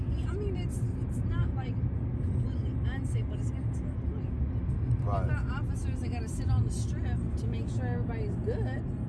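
Steady low road rumble of a moving car, heard from inside the cabin, with faint, indistinct talk now and then.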